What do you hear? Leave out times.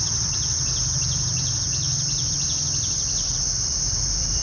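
Outdoor insect chorus droning steadily at a high pitch, with runs of fast repeated chirps at times.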